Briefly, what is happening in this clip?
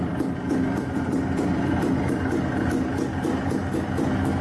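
2005 Yamaha Blaster YFS200's air-cooled 200cc single-cylinder two-stroke engine, freshly rebuilt, idling steadily through an FMF Powercore 2 exhaust with an even popping beat.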